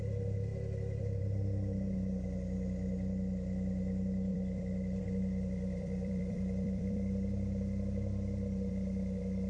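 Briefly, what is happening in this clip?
Exhaust of a 2011 Ford F-150's 3.5-litre EcoBoost twin-turbo V6 through a Flowmaster 40 muffler on a cold start.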